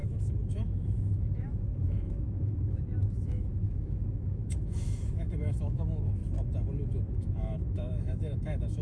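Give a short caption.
Steady low rumble of a car driving, heard from inside the cabin, with voices talking on and off.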